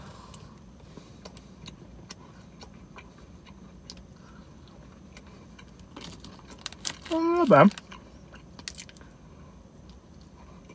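Close chewing of a soft chocolate chip cookie: quiet mouth clicks and smacks throughout, with one short hummed vocal sound about seven seconds in, the loudest sound.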